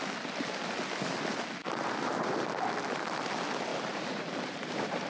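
Heavy rain drumming on the fabric of a dome tent, heard from inside: a dense, steady patter of drops.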